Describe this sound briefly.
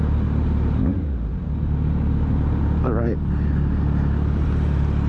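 Kawasaki Z900 inline-four engine with an aftermarket exhaust, heard from the rider's seat while riding in traffic. Its note holds steady.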